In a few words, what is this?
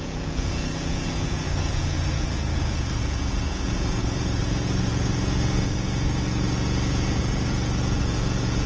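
motorcycle engine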